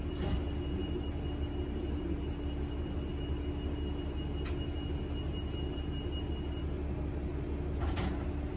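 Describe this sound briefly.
Cabin sound of a 2008 New Flyer D40LF diesel transit bus idling while stopped.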